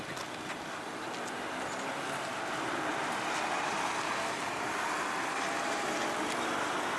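Jet noise from the Airbus A380's four turbofan engines as the airliner flies in toward the listener: a steady rushing sound with a faint drifting tone, growing gradually louder from about two and a half seconds in.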